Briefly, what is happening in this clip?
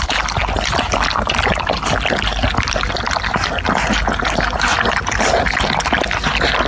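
Golden retriever puppies lapping wet food from a shared round stainless steel feeding pan.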